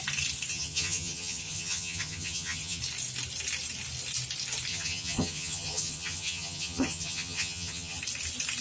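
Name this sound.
baby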